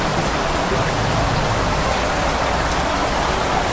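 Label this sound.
fountain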